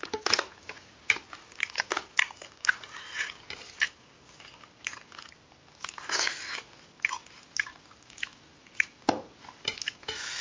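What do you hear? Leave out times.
Close-miked eating sounds: chewing and lip-smacking on pork curry, mustard greens and rice eaten by hand. There are many irregular wet clicks and a handful of longer, wetter bursts.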